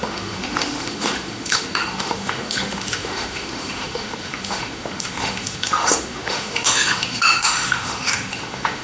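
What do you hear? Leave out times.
Close-up eating sounds from a bowl of chicken noodles: a metal fork clinks and scrapes against a ceramic bowl, with wet chewing between the clinks.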